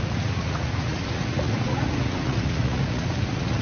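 Heavy rain pouring steadily onto a wet street and nearby surfaces.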